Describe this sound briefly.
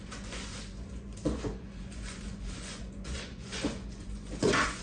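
Unboxing handling noise: a laptop lifted out of its foam packing insert and slid out of a clear plastic sleeve, the plastic rustling. There are a few knocks.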